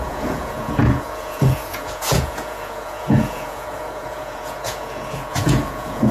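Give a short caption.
Several sharp knocks and clacks as the clear plastic lid of an electric honey extractor is closed and settled on its stainless steel drum. Under them runs a faint steady hum as the frame rotor begins to spin.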